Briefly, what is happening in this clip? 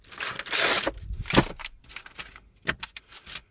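Papers and booklets rustling and sliding as a stack of manuals and receipts is pulled from a car's glove box and leafed through.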